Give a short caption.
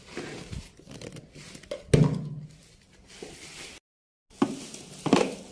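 Hard plastic parts of an IKEA Mammut children's stool knocking and rubbing as the legs are pushed into the seat, with plastic wrapping crinkling. Irregular knocks.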